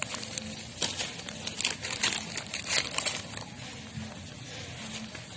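Brown paper bag crinkling and rustling as it is handled, with a flurry of sharp crackles between about a half and three and a half seconds in.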